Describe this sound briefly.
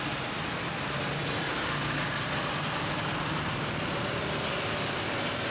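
Dense scooter and motorcycle traffic passing close by, a steady mix of small engines running.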